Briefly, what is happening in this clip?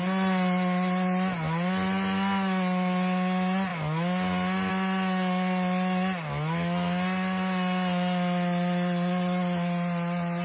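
Stihl MS 382 two-stroke chainsaw running at full throttle, ripping lengthwise along a red meranti log.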